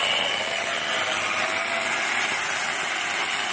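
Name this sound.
power tool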